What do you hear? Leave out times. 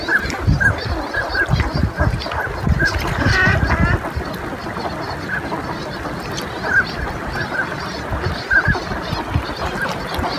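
A flock of wild ducks calling on the water: many short, high calls scattered through.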